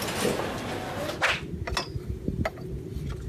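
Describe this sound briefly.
Sharp metallic clinks and taps, a dozen or so scattered irregularly, some ringing briefly, as wrenches work the fan clutch nut loose from the water pump of a 4.2-litre Trailblazer engine.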